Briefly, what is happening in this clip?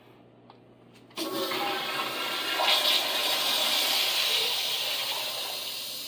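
Kohler Kingston wall-hung toilet flushed by its exposed flushometer valve.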